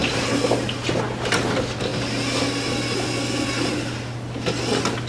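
Small LEGO competition robot's electric motors whirring steadily as it drives across the game table, with a couple of light knocks; the whine fades about four seconds in.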